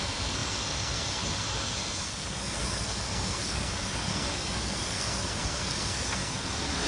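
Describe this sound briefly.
Steady rushing hiss of fire hose water spraying onto a burning garbage truck, over the steady drone of engines running.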